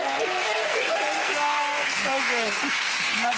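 Studio audience applauding steadily, with laughter and voices over the clapping.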